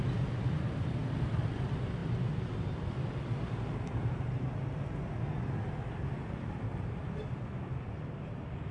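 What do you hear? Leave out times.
CC201 diesel-electric locomotive hauling flat wagons loaded with rails, passing at low speed.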